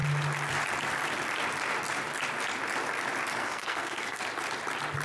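Audience applauding: dense, steady clapping that eases off a little toward the end.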